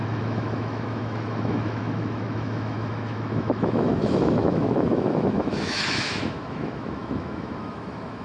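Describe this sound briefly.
A Pakistan Railways passenger train pulling out.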